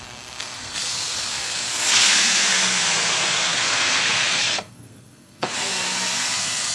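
Cordless drill spinning a DoubleRock tubular foam cutter down into upholstery foam, a steady whirring hiss that gets louder in two steps over the first couple of seconds. It stops sharply, then runs again for just over a second, boring out a core of foam for button tufting.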